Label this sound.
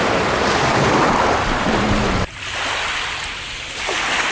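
waves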